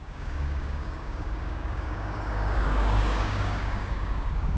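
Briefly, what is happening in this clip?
Town street traffic: several cars pass one after another, each swelling and fading over a steady road-noise background.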